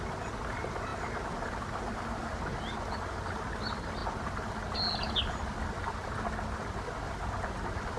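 Nature-sound bed of steady running water, with a bird giving short chirps several times, clusters a few seconds apart, the loudest near the end.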